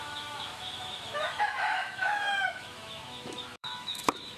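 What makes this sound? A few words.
chicken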